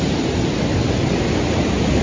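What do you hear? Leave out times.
Wind buffeting the microphone over the steady low rush of ocean surf on a beach.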